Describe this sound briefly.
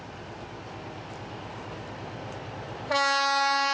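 Narrow-gauge diesel locomotive (ČSD class 705.9) pulling away with its coaches, its engine note rising as it accelerates, with rail clatter. After a sudden cut.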